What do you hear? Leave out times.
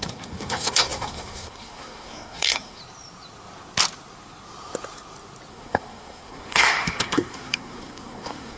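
Metal plates of a folding Petromax fire box clinking and clacking as they are handled and slotted together.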